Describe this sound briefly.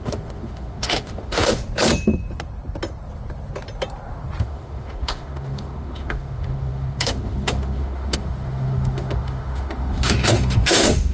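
DeWalt cordless drill with a socket running slowly to drive a seat-belt retractor bolt's nut down, a steady low hum.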